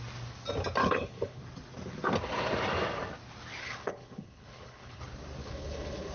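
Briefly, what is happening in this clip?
Metal cookware and utensils clinking and knocking over and over, over the steady sound of a lit portable gas stove.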